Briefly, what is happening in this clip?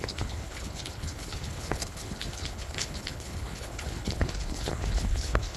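Steady spring rain falling, with many individual drops striking close by.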